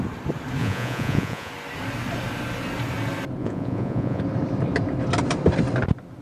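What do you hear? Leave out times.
Peugeot 308 car driving slowly onto a wet driveway, its engine running at low speed with tyre hiss.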